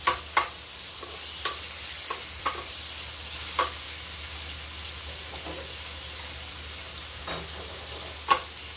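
Wooden spatula stirring and scraping chopped tomato, garlic and onion as they sauté in a thin metal wok, over a steady frying sizzle. The spatula clacks against the pan now and then, a few sharp knocks, with the loudest near the end.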